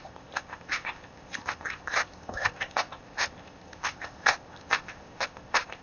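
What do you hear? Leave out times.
Close-miked chewing of enoki mushrooms in spicy sauce: wet, crisp mouth clicks coming thick and irregular.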